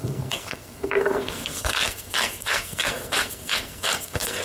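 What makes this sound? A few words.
spice mill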